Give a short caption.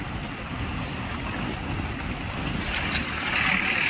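Wind and road noise while riding along a highway in a moving vehicle.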